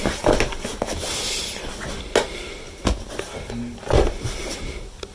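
Light knocks, taps and rustles of cardboard packaging being handled, with one sharper knock about three and a half seconds in.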